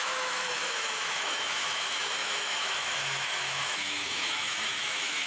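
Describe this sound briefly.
Handheld angle grinder.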